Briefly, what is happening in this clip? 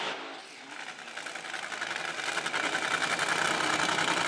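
Supercharged drag-racing Funny Car engines running hard through burnouts. The sound comes in several clips.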